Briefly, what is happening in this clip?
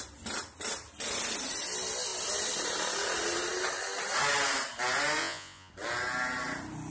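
Yamaha RX-King's two-stroke single-cylinder engine revved in quick throttle blips through an aftermarket underbelly ('kolong') expansion-chamber exhaust: a dozen or more sharp bursts with brief drops between.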